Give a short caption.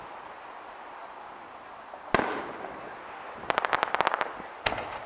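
Aerial firework shells bursting.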